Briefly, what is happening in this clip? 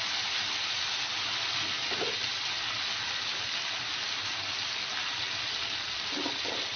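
Pieces of small taro (ghati kochu) sizzling in hot mustard oil in a non-stick wok while the spice mix is fried with them.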